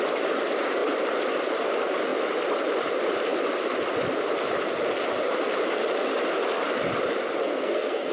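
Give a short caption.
Mountain stream rushing steadily.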